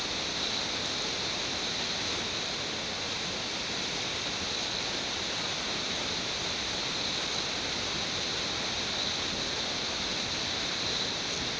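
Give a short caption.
Steady, even rushing noise with no distinct events or voices.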